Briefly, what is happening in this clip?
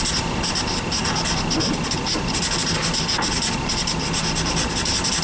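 Felt-tip marker scratching across paper in many quick short strokes, inking vertical lines and filling a row of trees in solid black.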